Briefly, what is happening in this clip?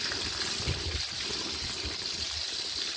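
Whole fish frying in hot oil in a wok, a steady sizzle, with the metal spatula scraping and knocking against the pan as the fish are turned.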